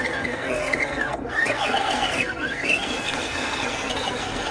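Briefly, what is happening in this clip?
Electric motor and gears of a radio-controlled dump truck (a converted vintage metal Tonka) whining as it drives through mud, the high pitch rising and falling over and over with the throttle.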